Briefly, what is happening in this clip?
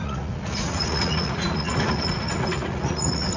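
Kobelco excavator's diesel engine running steadily under load, with knocks and clanks as it works rocks.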